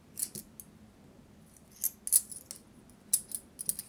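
Light metallic clinking: a few short, high-pitched clinks and jingles spread over the seconds, with quiet between them.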